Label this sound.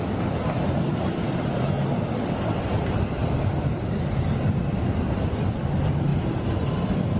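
steam locomotive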